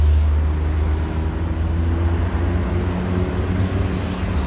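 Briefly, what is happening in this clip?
Steady road traffic: cars driving past on a busy urban road.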